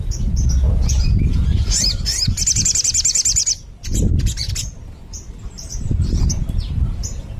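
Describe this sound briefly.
Caged sogon sunbird singing hard.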